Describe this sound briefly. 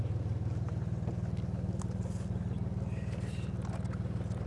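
Ferry boat's engine idling alongside the quay, a steady low throb.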